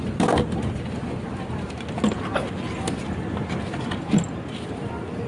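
Sharp knocks and clatters from a CRT TV circuit board being handled and turned over on a table: a loud clatter about half a second in, then single knocks at about two and four seconds.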